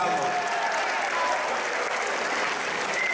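A crowd of spectators and a seated team applauding steadily, with a few voices calling out over the clapping.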